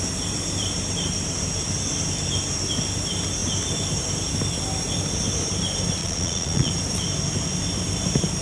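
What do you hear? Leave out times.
Night insects chirping steadily in two overlapping repeating rhythms, one high and one a little lower, over a low steady hum.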